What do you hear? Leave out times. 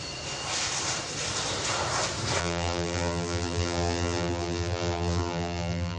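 Jet trainers on their take-off rolls, one after another.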